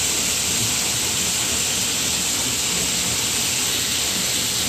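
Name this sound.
hiss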